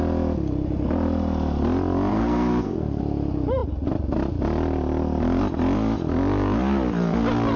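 Yamaha Raptor 700 sport quad's single-cylinder four-stroke engine running under load while being ridden, its pitch rising and falling repeatedly as the throttle is worked.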